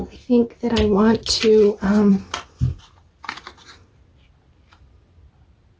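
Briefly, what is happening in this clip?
Paper scraps being handled and shuffled on a craft desk, with soft rustles and light clicks.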